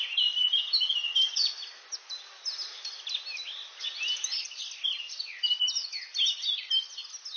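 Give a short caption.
A dense chorus of many small birds chirping, with short overlapping calls throughout.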